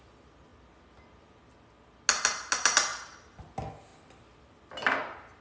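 Glass jar and utensil clatter on a kitchen counter: a quick run of sharp clinks about two seconds in, a dull thump about a second later, and a brief scraping clatter near the end.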